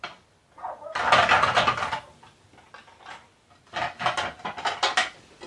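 Dishes and table-setting pieces being handled and set down: a rustling clatter about half a second in, then a quick run of light knocks and clinks near the end.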